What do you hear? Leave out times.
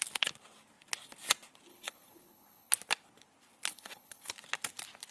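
Glossy stickers being peeled off a sticker sheet and handled, with irregular crinkles and sharp crackles of the stiff paper throughout.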